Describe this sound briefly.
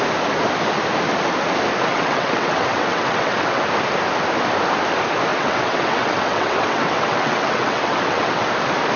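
Rushing water, a steady, even rush with no breaks.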